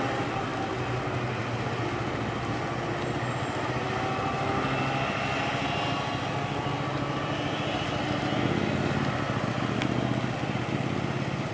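Road traffic: car engines running at a level crossing as the vehicles held at the barrier move off.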